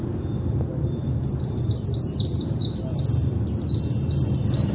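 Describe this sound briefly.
Caged white-eye singing.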